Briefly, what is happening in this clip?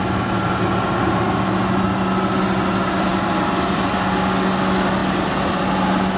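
Six-cylinder turbo diesel engine of a Hitachi EX330LC excavator running steadily with a strong low hum.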